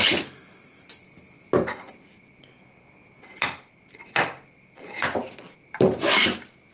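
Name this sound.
hand plane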